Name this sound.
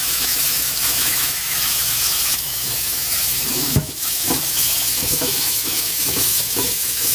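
water tap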